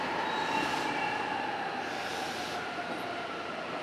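E259 series Narita Express electric train braking to a stop, its Hitachi IGBT-VVVF inverter whining in slowly falling tones under pure electric braking over wheel and rail noise. A brief hiss comes in about two seconds in.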